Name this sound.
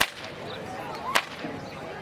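whip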